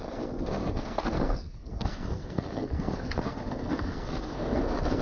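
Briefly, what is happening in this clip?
Mountain bike rolling fast down a snow-covered dirt trail.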